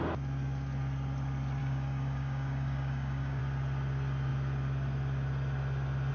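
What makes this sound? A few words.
stump grinder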